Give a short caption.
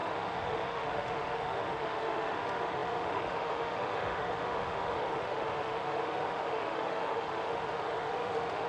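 Ambience of a youth football match in a large indoor hall: a steady hum and hiss.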